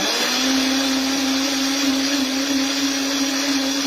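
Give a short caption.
Countertop blender blending fruit, chia seeds and coconut water into juice.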